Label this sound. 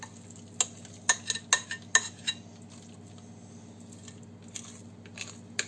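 spoon and bowl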